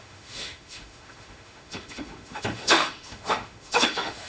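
Kitchen clatter: a series of sharp knocks of dishes and utensils being handled, coming about two a second in the second half.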